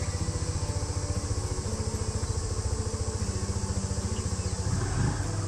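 2008 Honda Super Cub 50's single-cylinder four-stroke engine idling with a fast, even pulse, getting louder about four and a half seconds in.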